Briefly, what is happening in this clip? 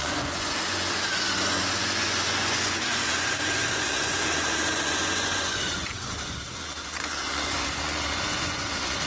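Diesel engines running steadily: a farm tractor idling close by.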